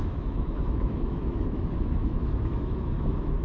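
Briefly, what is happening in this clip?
Wind on the microphone: a steady, low rumble that swells and eases a little, with a faint steady tone above it.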